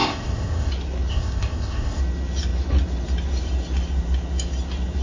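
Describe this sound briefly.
Green plastic hand-held lime squeezer being loaded and pressed.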